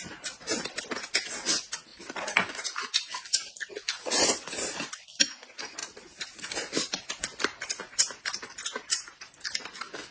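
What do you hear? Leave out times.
Two people eating: noodles slurped and corn on the cob gnawed off the cob, with a dense, irregular run of wet chewing and smacking sounds.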